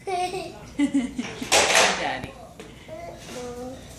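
Young children's short wordless vocal sounds, with a loud burst of rushing noise lasting about half a second, about two seconds in.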